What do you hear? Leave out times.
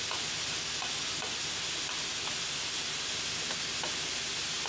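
A metal spoon clinking lightly against a stainless steel milk pitcher and a glass as milk foam is spooned onto a drink.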